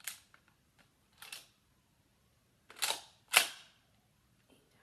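Nerf blaster handled and fired: a few short plastic clicks and clacks, then two louder ones about three seconds in, the last a sharp pop that is the loudest sound.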